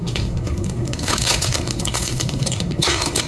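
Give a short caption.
A foil trading-card pack wrapper crinkling as it is torn open by hand.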